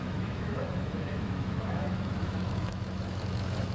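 2005 Ford F-150's 5.4-litre Triton V8 idling steadily.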